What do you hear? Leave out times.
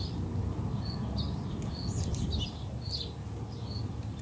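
Small birds chirping in short, high calls scattered throughout, over a faint low background rumble.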